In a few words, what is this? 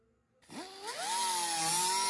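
cut-off tool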